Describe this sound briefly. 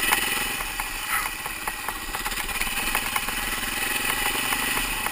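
Husaberg FE450 dirt bike's single-cylinder four-stroke engine running while riding a trail, its pitch rising and falling with the throttle. Light chassis clatter and rumbling wind buffeting on the microphone accompany it.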